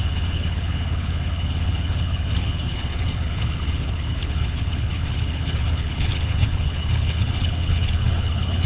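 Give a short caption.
Touring motorcycle's engine running steadily at road speed, heard from the rider's seat.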